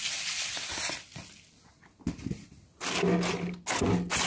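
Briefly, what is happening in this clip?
Hands mixing and rubbing chopped cabbage and green onion in a stainless-steel tray, the vegetables being salted for pickling.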